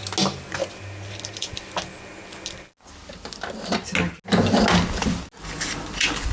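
Light clicks and knocks from handling a 12 V drill battery and its charger: a sharp click just after the start, a few small ticks, then a cluster of knocks about four to five seconds in.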